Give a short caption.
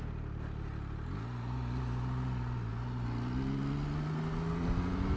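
MV Agusta Turismo Veloce 800's three-cylinder engine pulling away from a stop.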